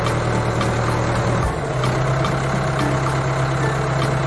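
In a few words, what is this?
tractor engine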